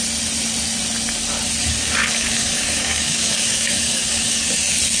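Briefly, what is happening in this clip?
Onion-garlic-ginger masala paste frying in oil in a pan, sizzling steadily; it has cooked down until the oil separates from the paste.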